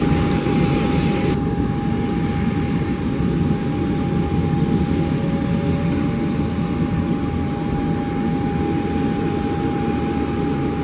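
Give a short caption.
Twin rear-mounted turbofans of a Cessna Citation business jet running at taxi power: a steady rushing sound with a constant whine.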